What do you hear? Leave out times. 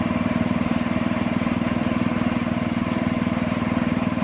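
Engine of an orchard aerial work platform (engine-driven lift truck) running steadily at a constant speed, a loud even hum with no revving or change in pitch.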